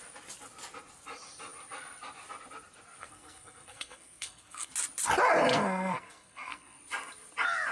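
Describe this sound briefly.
A dog panting.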